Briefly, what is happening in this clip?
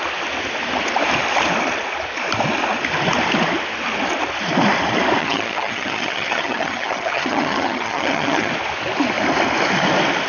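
Small waves lapping at the shore.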